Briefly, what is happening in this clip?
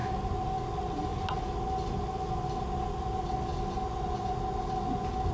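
A steady drone of several held tones, the sustained accompaniment to a stage dance.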